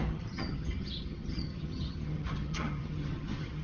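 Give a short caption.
Sheet-metal lip being bent by hand with a slotted bending tool: scattered faint metallic clicks and creaks over a steady low hum.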